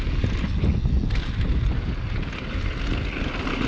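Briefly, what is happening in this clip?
Mountain bike ridden fast down a dirt downhill trail: a steady rumble of wind and tyres on dirt, broken by a few sharp knocks.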